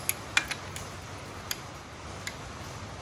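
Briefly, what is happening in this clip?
Torque wrench being worked on the starter-assembly bolts on a Norton Commando's primary side: scattered sharp ratchet clicks over a steady low hum.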